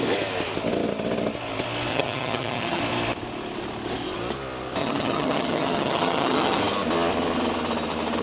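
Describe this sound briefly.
Motor vehicle engines running and revving, their pitch rising and falling.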